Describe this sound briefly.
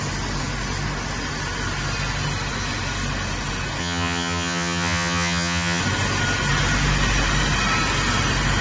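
Shoe-making chiller machine running.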